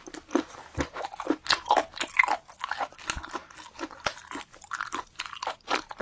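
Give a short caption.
Close-miked eating sounds of a person chewing grilled webfoot octopus (jukkumi) coated in spicy sauce: a steady run of small quick mouth clicks and smacks.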